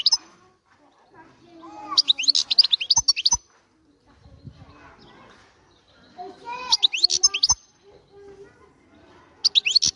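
Wild-caught European goldfinch singing: four bursts of rapid, high twittering and chirping notes, each lasting a second or so, a couple of seconds apart.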